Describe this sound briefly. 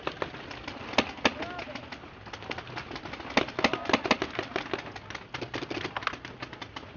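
Paintball markers firing in rapid strings of shots.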